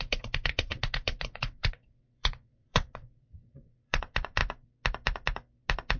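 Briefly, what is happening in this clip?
Typing on an Aula F75 Pro mechanical keyboard fitted with Leobog Reaper linear switches.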